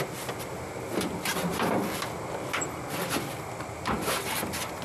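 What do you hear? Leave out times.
Scattered knocks, clicks and rattles from a scooter being handled in a pickup truck's bed.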